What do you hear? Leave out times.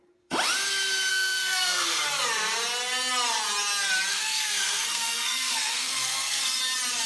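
Hand-held cutoff wheel slicing through the sheet-steel fender of a 1953 Chevy pickup: a high whine that dips and rises in pitch as the disc bites into the metal.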